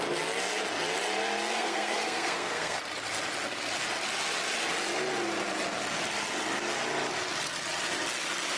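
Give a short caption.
Demolition derby cars' engines revving up and falling back again and again, several at once, over a steady rush of noise.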